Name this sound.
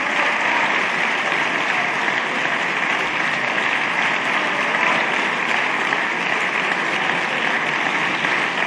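applause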